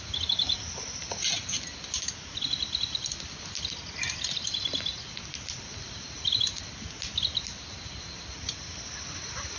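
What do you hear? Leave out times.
Wood campfire crackling with scattered sharp pops, over a steady high-pitched insect trill and bursts of short chirping calls.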